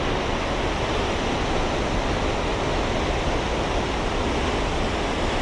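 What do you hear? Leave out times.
Koosah Falls, a waterfall on the McKenzie River, giving a steady, unbroken rush of falling water.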